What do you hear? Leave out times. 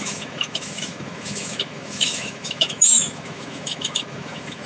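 A steel wrench clinking on the wheel nuts of a tractor's rear wheel: scattered single clanks and clicks.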